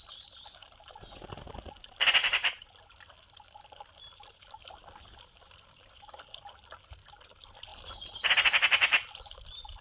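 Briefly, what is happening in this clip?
Eurasian magpies giving harsh rattling chatter calls.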